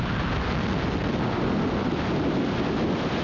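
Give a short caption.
Rushing freefall wind buffeting the camera microphone during a tandem skydive.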